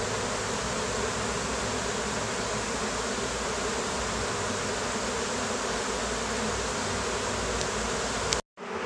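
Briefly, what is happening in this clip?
Dense, steady buzzing hum of a large swarm of honeybees crawling and flying around a wooden box as the swarm moves in.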